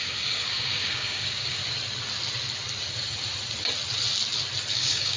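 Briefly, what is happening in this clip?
Kembang goyang batter on a metal mould deep-frying in a wok of hot oil.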